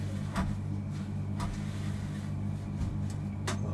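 Steady motor hum of commercial kitchen equipment, with a few light clicks of a metal utensil against the flat-top griddle.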